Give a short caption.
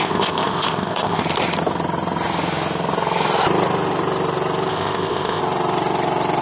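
A small boat motor running with a steady hum.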